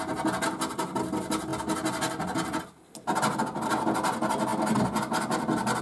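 Rapid scratching of the scratch-off coating on a £5 lottery scratchcard, in quick rubbing strokes. The strokes stop briefly about three seconds in, then carry on.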